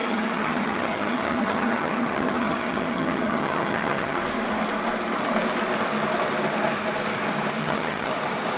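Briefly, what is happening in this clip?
N gauge Graham Farish Class 37 model diesel locomotive hauling a rake of tank wagons round the track: the small motor whirring steadily over the rattle of wheels on the rails, growing louder as the train comes nearer.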